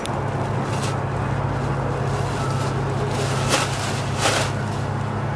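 Steady low hum of an engine running, with two short sharp clicks about three and a half and four and a half seconds in.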